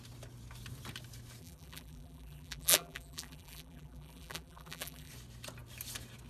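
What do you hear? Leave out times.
Hand tools working on metal fittings: scattered clinks and light scrapes.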